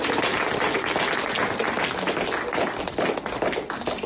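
Audience applauding: many dense, irregular hand claps that start just before and thin out near the end.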